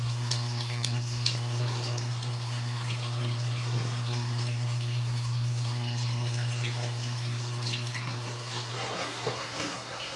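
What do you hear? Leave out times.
Water dripping and trickling in small clay channels.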